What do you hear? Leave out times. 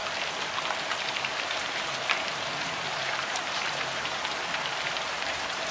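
Steady rain falling on leaves: an even hiss made up of countless drops, with many small, sharp individual drop hits scattered through it.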